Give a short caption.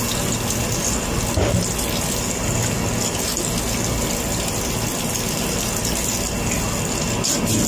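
Tap water running into a metal pot of cabbage in a stainless steel sink as the cabbage is rinsed by hand.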